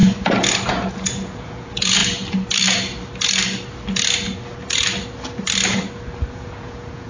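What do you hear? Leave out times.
Socket ratchet wrench clicking as it is worked back and forth, tightening the bolts that join a marine transmission to the engine. A quick flurry of clicks comes first.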